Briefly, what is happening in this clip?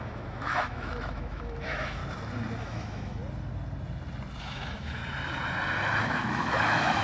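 Mercedes W203 C-class estate's 2.2 CDI four-cylinder turbodiesel running under throttle while the car drifts.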